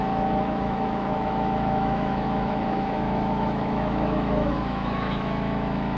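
John Deere LX172 lawn tractor's 14 hp single-cylinder OHV engine running steadily as the tractor drives along.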